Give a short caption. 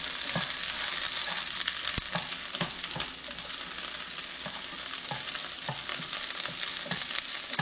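Food sizzling steadily in hot oil in a pan, with a utensil clicking and scraping against the pan now and then.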